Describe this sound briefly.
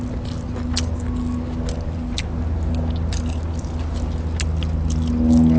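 Close-up chewing and biting on pork ribs and raw vegetables: many sharp wet mouth clicks and crunches over a steady low hum.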